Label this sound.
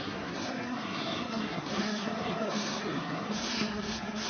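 broom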